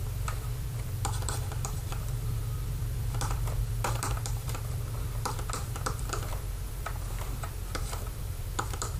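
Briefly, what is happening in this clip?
Scattered light clicks and taps of a stylus writing on a pen tablet, irregular and without rhythm, over a steady low hum.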